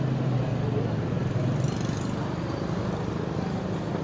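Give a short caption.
Steady low hum of restaurant kitchen background noise with faint voices.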